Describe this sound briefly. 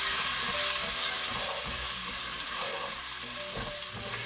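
Onions frying in hot oil and ghee in a nonstick pot as ginger and garlic paste cubes melt in, stirred and scraped with a wooden spatula.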